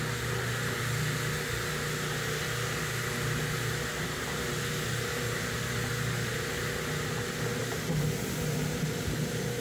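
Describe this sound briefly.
Electric rotary floor machine running steadily as its brush scrubs shampoo into a wet area rug: a constant motor hum with the scrub of the brush on the wet pile and a few small clicks.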